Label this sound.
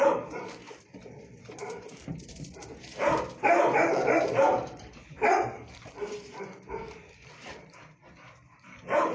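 dog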